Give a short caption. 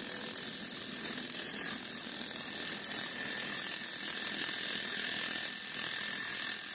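Milwaukee SDS Max cordless rotary hammer hammering steadily, driving a 5/8-inch ground rod into the ground through a ground rod driver adapter.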